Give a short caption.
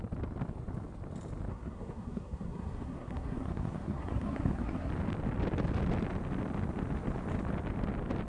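Wind rushing over the microphone of a moving motorcycle.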